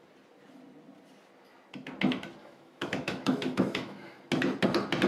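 Bridgeport rotary table's cast-iron top being turned and shifted by hand on its base: three bursts of metal-on-metal scraping and clicking, about two, three and four and a half seconds in.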